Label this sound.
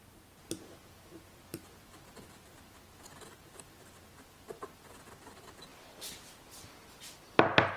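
computer mouse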